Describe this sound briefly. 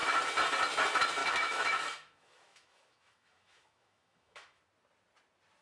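Handheld drill turning a large Silver & Deming bit to enlarge the oil-fill-tube hole in an aluminium Edelbrock Performer RPM Q-Jet intake manifold. The bit cuts loud and rough with a steady ringing tone.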